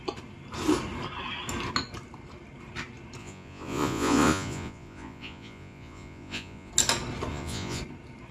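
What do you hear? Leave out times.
Close-up chewing of ramyeon noodles and chewy rice cakes, with small scattered clicks and a few louder mouth-noise bursts.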